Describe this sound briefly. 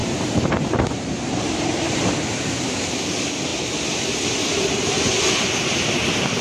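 Typhoon-force wind gusting and driving rain, with heavy wind buffeting on the microphone.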